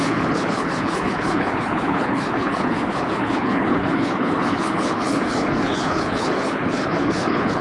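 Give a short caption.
A duster wiping chalk off a chalkboard in quick back-and-forth strokes, a steady scratchy rubbing.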